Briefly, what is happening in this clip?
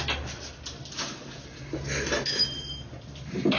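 Two dogs, one a yellow Labrador, play-wrestling quietly: a series of soft huffing breaths and puffs through the nose.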